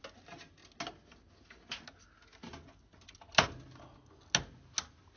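Hands pressing a DDR4 memory module into a motherboard DIMM slot, making a run of about six sharp clicks and knocks, the loudest a little past halfway, as the module seats and the slot's clip snaps shut.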